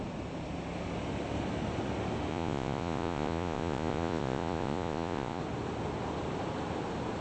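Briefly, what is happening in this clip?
Motorcycle engine accelerating.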